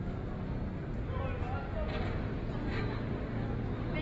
Zhongshan N. Rd., Taipei City - Waiting for a moment before being expelled
Nonviolence, Occupation traffic arteries, Protest against nuclear power, The police are ready to expel the people assembled and Students, Thousands of police surrounded the people, Students sang songs, Waiting for a moment before being expelled
Sony PCM D50+ Soundman OKM II
Zhōngxiào West Rd, 41號米迪卡數位有限公司, 28 April 2014, 03:26